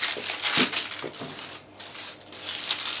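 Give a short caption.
A sheet of baking parchment rustling and crinkling under hands rubbing softened butter over it, in irregular strokes with short pauses.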